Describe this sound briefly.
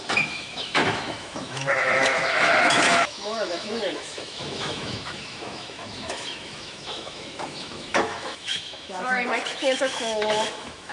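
Sheep bleating.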